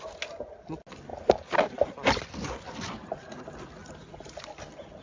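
Branches and leaves rustling and cracking close by as someone climbs a tree, with a cluster of sharp knocks and snaps midway, alongside a person's voice.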